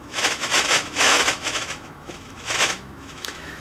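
Ghost box, a sweeping spirit-box radio, giving a few short bursts of radio static with quieter gaps between. Its noise filter is set so the static only just breaks through now and then.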